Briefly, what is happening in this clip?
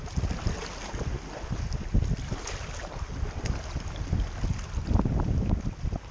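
Wind gusting on the microphone in an uneven low rumble, the loudest sound, over a sea kayak being paddled through the water, with the paddle dipping and water washing along the hull.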